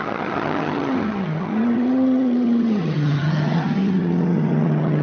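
Motorcycle engine revving. Its pitch dips and climbs twice, then falls off slowly.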